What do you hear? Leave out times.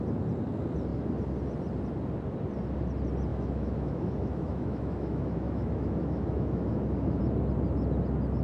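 Pacific surf breaking and washing up a sandy beach, a steady, unbroken wash of waves.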